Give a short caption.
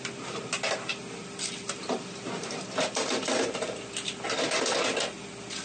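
Hard plastic toys (toy cars and building blocks) clattering and clicking as they are picked up, knocked together and dropped into a basket and a drawer, in quick irregular clatters, with a steady low hum underneath.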